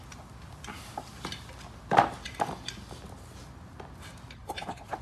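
Hands working a knobby tire and inner tube on the 12-inch spoked rear wheel of a Yamaha TT-R110, while the valve stem is worked into its rim hole: scattered light knocks and rubbing, with one louder thump about two seconds in.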